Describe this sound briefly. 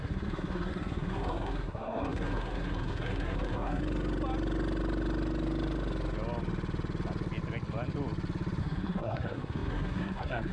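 ATV engine running steadily under way, its pitch shifting briefly a few times as the throttle changes.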